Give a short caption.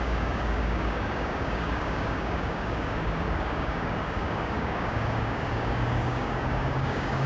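Steady road traffic from a busy multi-lane road, cars and vans passing, with a low engine hum that comes and goes.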